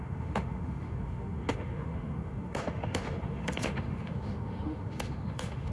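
Sharp claps and slaps from cadets' unarmed drill routine, about nine at irregular spacing with the loudest near the middle, over a steady low rumble.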